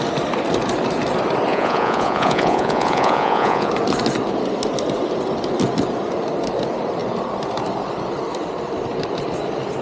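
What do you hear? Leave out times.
Outdoor garden-scale model train running on its track, heard from a car of the train: a steady rolling hum of wheels and drive with scattered sharp clicks.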